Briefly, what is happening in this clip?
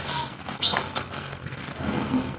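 Soft mud-coated chunks being squeezed and crumbled by hand, with wet squelching and crumbly crackle as pieces and powder fall into a tub. There are several short crisp bursts of crumbling.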